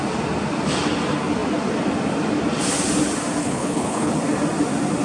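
Steady rumble of subway trains in an underground station, just after a Tokyo Metro 13000 series train has pulled out and run into the tunnel. A steady hum comes in about a second in, and a hiss joins near three seconds.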